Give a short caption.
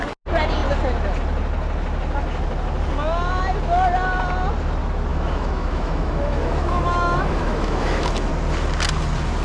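City street noise: road traffic with a steady low rumble, and people's voices around.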